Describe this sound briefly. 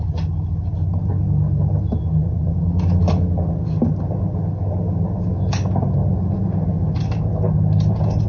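Scattered light clicks and scrapes of hoof care on a horse's hooves, over a steady low hum.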